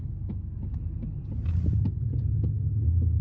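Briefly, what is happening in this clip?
Low, steady rumble of road noise inside a moving vehicle's cab, with scattered light clicks.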